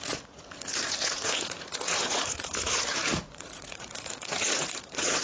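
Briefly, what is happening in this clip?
Clear plastic saree packet crinkling as it is handled and opened, in repeated rustling bursts with a couple of sharp clicks.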